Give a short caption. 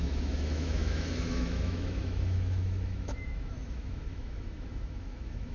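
Low engine and traffic rumble heard from inside a car's cabin while it sits in slow city traffic.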